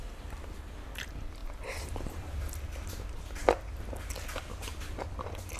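A person slurping and chewing instant noodles close to the microphone: a run of wet smacks and slurps, with one sharp click about three seconds in, over a steady low hum.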